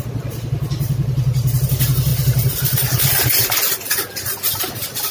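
A small engine running with a fast, even low throb, which stops nearly three and a half seconds in. Just before it stops, a short clatter as a multimeter is lifted and moved on the workbench.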